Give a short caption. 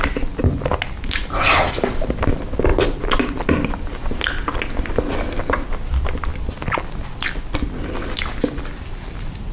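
Close-miked mouth sounds of eating soft cream cake: wet chewing and lip smacks with many sharp clicks throughout. A fork scrapes cake from a foil tray.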